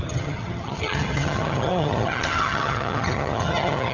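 Badminton rally: several sharp smacks of rackets striking the shuttlecock, mixed with short squeaks of players' shoes on the court mat.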